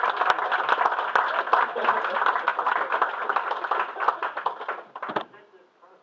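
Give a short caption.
Audience clapping.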